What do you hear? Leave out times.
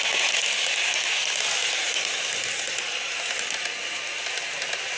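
N-gauge model train running on the layout track: a rapid, dense clicking of the wheels over the rail joints over a steady rolling hiss.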